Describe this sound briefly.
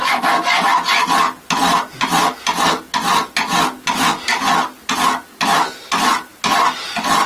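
Flat hand file rasping back and forth across a cast brass rifle butt plate clamped in a vise, in rapid, even strokes with a few short pauses: the rough casting is being filed down to remove pits.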